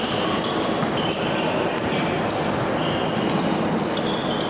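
Basketball game sound in a large gym: a ball dribbled on the court with players' sneakers squeaking and shuffling, all echoing in the hall.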